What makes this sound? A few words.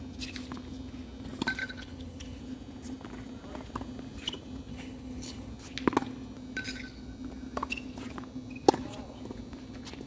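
tennis ball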